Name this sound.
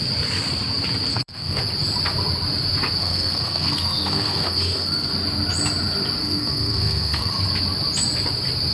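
insects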